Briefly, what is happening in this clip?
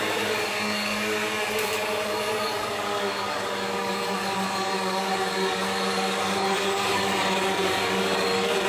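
Bissell PowerForce Helix (12B1) bagless upright vacuum, with its 10-amp motor, running while it is pushed back and forth over thick carpet. The motor's pitch wavers up and down with the strokes.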